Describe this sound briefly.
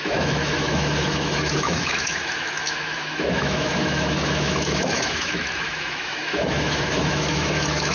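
Electrolux Turbo Economia 6 kg top-loading washing machine agitating its load.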